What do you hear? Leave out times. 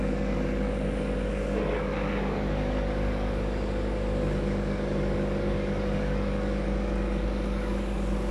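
Flatbed tow truck's engine idling steadily, a constant hum with a few fixed tones.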